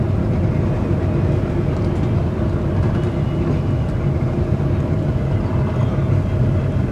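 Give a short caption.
An engine running steadily at low revs, an even drone with a constant pitch that does not rise or fall.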